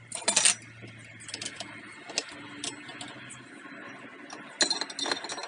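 Metal spanners clinking and rattling as they are handled and fitted onto the nut holding a circular saw blade. The loudest rattle comes a little under a second in, and a cluster of clinks near the end.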